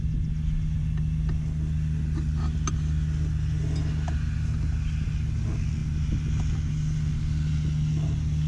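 Diesel engine of a Ford one-ton dump truck idling steadily, with a few light metallic clicks from the control linkage being handled.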